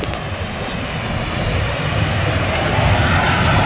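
A mountain waterfall rushing over granite in a steady roar of falling water, slowly growing louder.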